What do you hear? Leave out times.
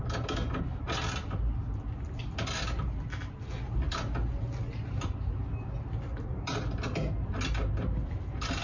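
Hand ratchet clicking in short, irregular runs as the side-step's mounting bolts are tightened from underneath.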